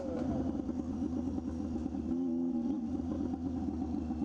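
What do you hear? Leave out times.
Motorcycle engine running loud through its exhaust while riding.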